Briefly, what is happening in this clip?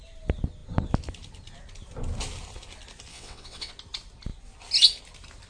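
Budgerigars in a cage.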